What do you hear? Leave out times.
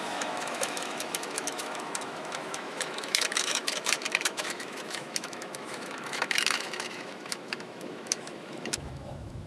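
Irregular plastic clicks and rattles of hands working an LED angel-eye bulb and its wiring into the back of a BMW E92 headlight housing.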